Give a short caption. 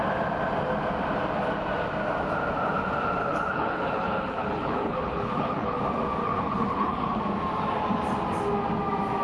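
Type V Vienna U-Bahn train running through a tunnel, heard from inside the car as a steady rumble.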